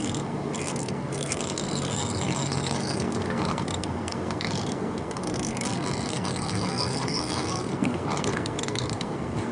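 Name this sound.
fly tying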